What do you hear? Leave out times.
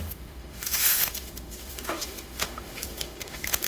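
Foil wrapper of a Pokémon trading-card booster pack crinkling and being torn open.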